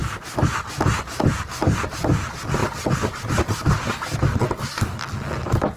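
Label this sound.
knife cutting wood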